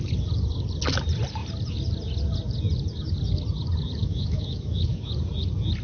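Low steady rumble outdoors on the water while a fishing net is lifted out of the river from a wooden canoe, with one sharp knock about a second in. A faint high chirp repeats about three times a second in the background.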